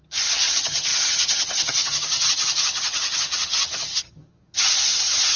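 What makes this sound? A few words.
air blow gun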